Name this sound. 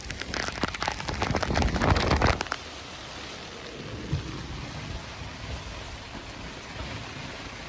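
rain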